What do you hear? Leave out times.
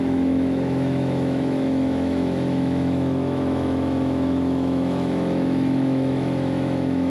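Engines of a small twin-engine propeller aircraft, heard from inside the cabin, giving a loud, steady drone.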